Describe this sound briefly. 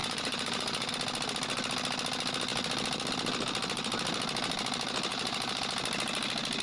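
A wooden fishing boat's inboard engine running steadily under way, heard on board, with a fast even beat.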